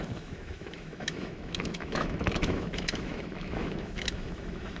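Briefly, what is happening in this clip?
Mountain bike riding fast down a dirt woodland singletrack: steady tyre rumble on the soil, with frequent sharp knocks and rattles from the bike as it goes over bumps and roots.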